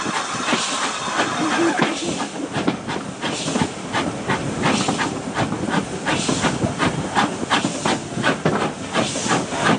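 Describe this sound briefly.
Steam locomotive hauling its train.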